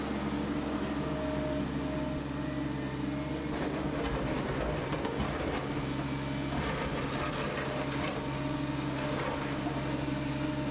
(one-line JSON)
{"title": "gelsenkirchen-horst - die schlangenwallstrasse wird aufgerissen", "date": "2009-08-25 13:15:00", "latitude": "51.53", "longitude": "7.03", "altitude": "29", "timezone": "Europe/Berlin"}